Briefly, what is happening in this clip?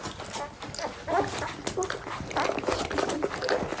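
Newborn puppies nursing.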